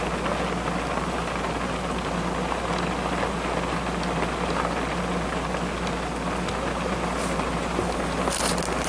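Steady patter of rain falling, with a low steady hum under it. About eight seconds in comes a quick run of sharp taps, the loudest moment.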